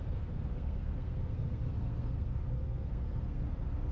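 Party boat's engines running with a steady low drone while the boat is backed into its slip.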